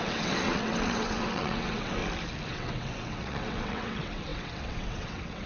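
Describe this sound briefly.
Small radio-controlled model boat running across open water and heading away.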